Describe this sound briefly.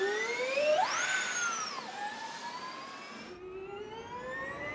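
Audi Sport ABT Schaeffler's Season 4 (Gen1) Formula E car: the high whine of its electric motor and gearbox rising in pitch as it accelerates, heard in several runs one after another.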